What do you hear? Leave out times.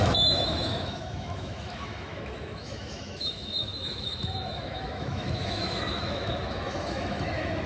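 Basketball game sounds in a large, echoing gym: a ball bouncing on the hardwood court, with players and spectators calling out.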